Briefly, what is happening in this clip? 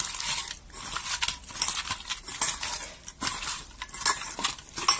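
Raw chicken pieces being mixed by hand with turmeric, salt and mustard oil in a steel bowl: irregular wet squelching, with clinks and scrapes of the pieces and fingers against the steel.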